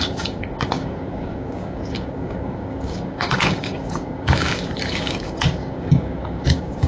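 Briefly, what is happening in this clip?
Hands mixing spice-coated raw chicken pieces in a plastic tray: faint, irregular soft smacks and clicks as the pieces are turned over.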